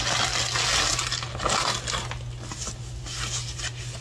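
Clear plastic packaging bag and paper wrapping crinkling as they are handled, with a louder crackle nearly two seconds in, then softer rustling.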